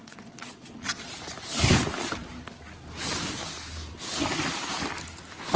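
A fabric car cover rustling and swishing in several surges as it is dragged off the car, the sharpest near the end, over a low steady hum.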